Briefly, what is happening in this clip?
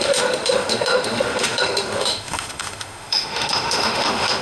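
Cast-iron XY cross-slide table being cranked by hand: its steel leadscrew and slides rattle, click and scrape, with faint metallic ringing.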